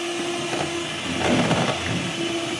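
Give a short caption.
Electric hand mixer running steadily, its beaters whipping eggs and sugar in a glass bowl, with a constant motor hum.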